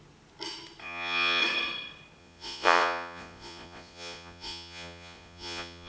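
Metallic clanks and pings repeating irregularly, with a ringing swell about half a second in and one loud clang about two and a half seconds in that rings away.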